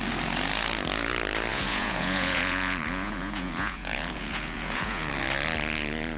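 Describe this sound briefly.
Motocross dirt bike engines revving up and down hard as the bikes race along the dirt track, the pitch repeatedly rising and falling with the throttle.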